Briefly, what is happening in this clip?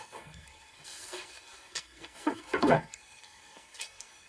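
Wooden boards being handled and set down on a wooden workbench.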